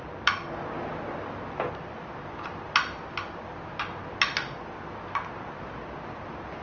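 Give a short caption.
Metal offset spatula clicking against the sides and rim of a glass baking dish while spreading whipped cream, about ten sharp, irregularly spaced taps.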